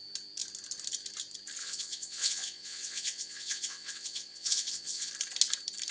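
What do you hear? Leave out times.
Crumpled aluminium foil crinkling and crackling as it whirls around a steel bowl, driven by electric current fed in through copper contacts.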